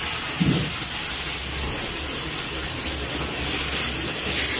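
Onions, garlic, ginger and chopped tomato sizzling steadily in a frying pan over a high gas flame while being stirred.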